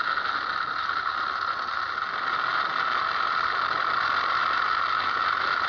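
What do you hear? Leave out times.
Wind rush and a steady mechanical drone from a motorcycle riding at speed, picked up by a camera mounted on the bike.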